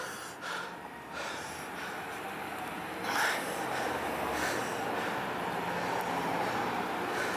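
City street traffic: cars and other vehicles running and moving through an intersection, a steady noise that swells about three seconds in, with several short bursts of hiss.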